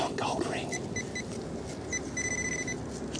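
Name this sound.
pinpointer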